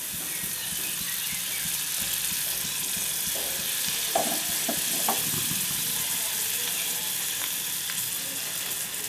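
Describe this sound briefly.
Butter sizzling steadily under slices of bread toasting in a hot non-stick frying pan.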